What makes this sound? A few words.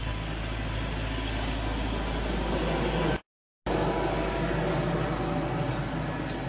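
engine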